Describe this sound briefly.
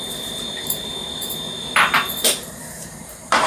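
Slotted nylon spatula stirring thick milk in a metal cooking pot.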